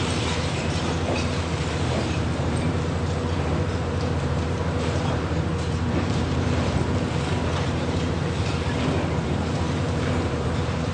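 Hitachi Zaxis 350 high-reach demolition excavator's diesel engine running steadily under load while its Trevibenne crusher jaw crunches into concrete, with scattered cracks and knocks of breaking masonry and falling debris.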